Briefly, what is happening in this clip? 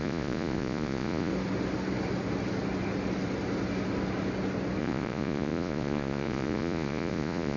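Ferry's engines droning steadily with a strong low hum and a pulsing rumble beneath.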